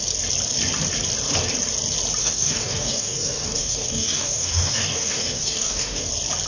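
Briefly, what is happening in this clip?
Tap water running steadily into a stainless steel sink, splashing as a hand is rubbed and rinsed under the stream.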